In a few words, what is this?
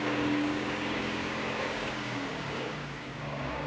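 machine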